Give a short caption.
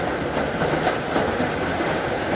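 Steady rain on the roof, with small rustles and clicks from cracker packets and a knife being handled.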